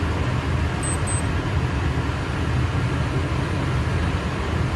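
Steady rushing hum of a biosafety cabinet's blower and airflow, deepest in the bass.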